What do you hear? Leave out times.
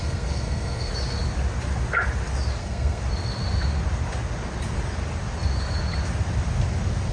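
Birds calling.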